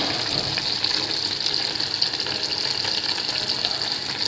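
Vegetables in a thick tomato sauce sizzling and simmering in a pan on the stove: a steady crackling hiss.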